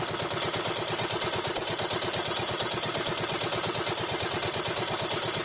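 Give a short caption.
Small outrigger banca's engine running steadily, with a fast even firing beat.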